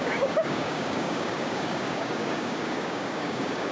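Steady rushing noise of sea surf and wind at the shore, with two short high-pitched sounds about half a second in.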